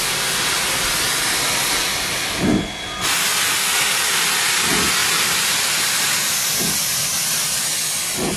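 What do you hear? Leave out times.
Steam hissing loudly and steadily from around the cylinders of a Baldwin-built AC16 steam locomotive standing with its train, breaking off sharply a few times and coming back.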